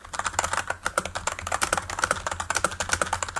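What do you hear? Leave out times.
Fast typing on an Emarth EM-601 rubber-dome-over-membrane keyboard: a continuous patter of key presses, each bottoming out.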